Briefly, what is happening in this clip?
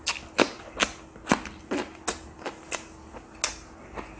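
A person chewing a mouthful of food close to the microphone.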